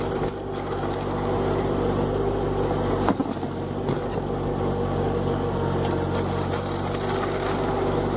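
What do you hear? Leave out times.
John Deere 17D mini excavator's diesel engine running steadily while its bucket churns wet concrete in a wooden bin, with a few knocks from the bucket and mix.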